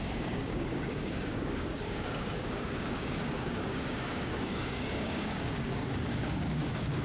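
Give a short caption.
Norfolk Southern intermodal train's double-stack container well cars rolling past: steady rumble and clatter of steel wheels over the rails, with brief high wheel squeals now and then.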